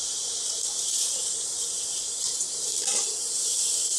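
Fried rice sizzling steadily in a stainless steel wok as it is tossed with a spatula. A few scrapes and taps of the spatula on the pan come through, the loudest about three seconds in.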